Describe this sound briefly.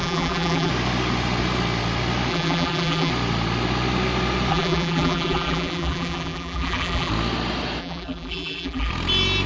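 JCB 3DX Super backhoe loader's diesel engine working under load while dozing soil with the front bucket, engine speed rising and falling.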